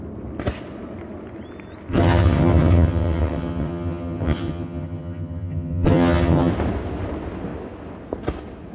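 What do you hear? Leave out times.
Aerial fireworks shells bursting.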